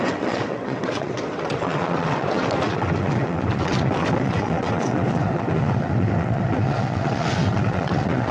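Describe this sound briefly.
Passenger train running, heard from inside a carriage: a steady rumble with clattering wheels.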